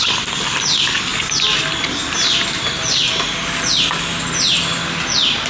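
A bird calls over and over with one short, falling whistle, about every three-quarters of a second. A faint steady high tone runs behind it, and there is a light knock of a bowl being set down about three and a half seconds in.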